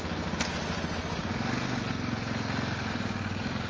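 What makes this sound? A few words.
diesel locomotive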